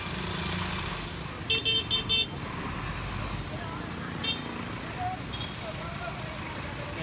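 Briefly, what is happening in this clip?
Busy street traffic with a large diesel dump truck running close by, a continuous low rumble.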